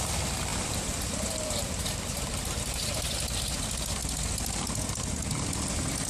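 Harley-Davidson V-twin motorcycle riding slowly past at low revs, its low engine rumble growing louder as it passes close about three and a half seconds in.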